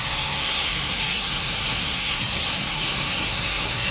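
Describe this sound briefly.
Sawmill log band saw and its drive engine running steadily, a continuous loud mechanical drone.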